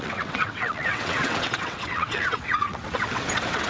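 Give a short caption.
A flock of young barred rock chickens calling continuously, many short overlapping calls at once.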